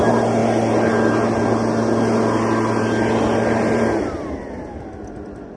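Lawn mower engine running steadily, then shut off about four seconds in, its pitch falling as it winds down.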